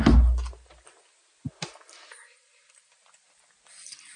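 A person taking a spoonful of beef stew: a short mouth sound as the spoon goes in during the first second, then two tiny blips and quiet chewing.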